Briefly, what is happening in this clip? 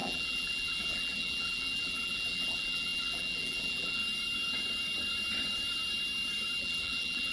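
Steady hiss with a constant high-pitched tone running through it, broken by a few faint clicks.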